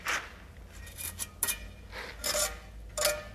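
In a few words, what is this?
trowel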